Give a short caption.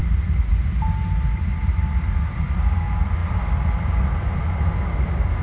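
Dark ambient drone soundscape.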